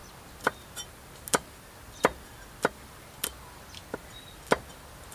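Cleaver chopping red chilies on a thick round wooden chopping board: sharp knocks of the blade striking the wood, about ten in all at an uneven pace of one or two a second.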